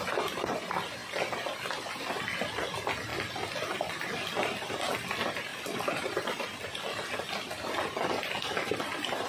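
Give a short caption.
Rain falling: a dense spatter of small drop ticks.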